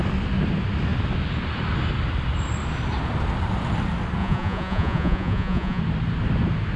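Steady low rumble of road traffic mixed with wind buffeting the microphone.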